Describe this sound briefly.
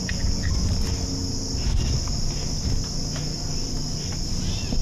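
Insects buzzing steadily at a high pitch in the swamp woods.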